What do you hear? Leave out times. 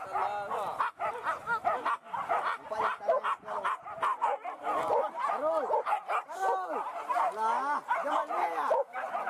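A pack of hunting dogs on the chase, yelping and baying without pause in many short, overlapping yelps.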